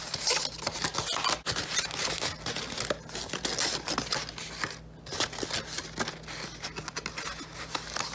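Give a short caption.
Card stock paper rustling and crackling irregularly as it is bent and curled into a cone by hand, with sharper crinkles now and then.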